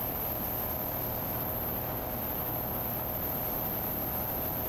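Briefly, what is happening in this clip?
Van's RV-9A light aircraft in cruise flight: a steady drone from its piston engine and propeller, with wind rushing over the microphone, heard from outside on the wing.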